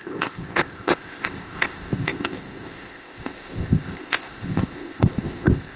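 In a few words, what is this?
hand tool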